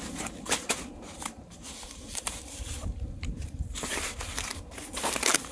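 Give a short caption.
Sand being pressed and packed down by hand into a fabric umbrella-base sandbag: gritty crunching and scraping of the sand with rustling of the bag's fabric, in short irregular strokes.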